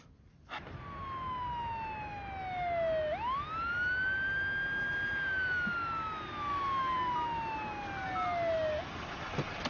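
Police car siren wailing in one slow cycle. The tone falls, swoops sharply back up about three seconds in, holds high, then slides down again and cuts off near the end.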